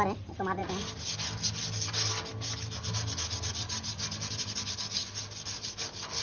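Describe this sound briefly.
A rusty painted sheet-metal sign being rubbed down by hand with a small abrasive pad, in rapid, even back-and-forth scraping strokes that strip old paint and rust.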